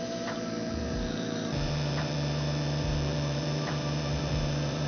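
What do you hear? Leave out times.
Motor of a variable-speed benchtop leather burnishing machine running with a steady hum while a leather edge is held in its grooved burnishing tip.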